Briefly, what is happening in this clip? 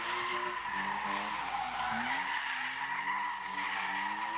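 A BMW E34 5 Series doing donuts: its rear tyres squeal steadily in a sustained high tone while the engine revs rise and fall again and again underneath.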